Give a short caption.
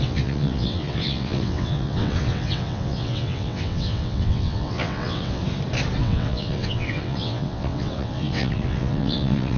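Outdoor ambience with many small birds chirping in quick short calls, over a faint steady low background hum.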